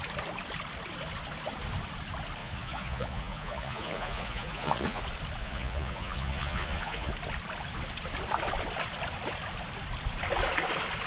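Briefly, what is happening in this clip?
Shallow creek water running and rippling over a gravel bed: a steady babble with several brief, louder splashy surges.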